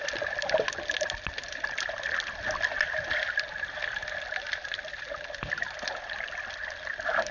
Bundeena, NSW, Australia - (Spring) Inside Bundeena Bay At Night
A similar yet quite different soundscape to the one I had recorded earlier in the day. This one was recorded at high tide with very few people around, the one had midday was recorded at low tide with Bundeena very busy, especially since it is the school holidays at the moment.
Bundeena NSW, Australia, 24 September 2014, ~19:00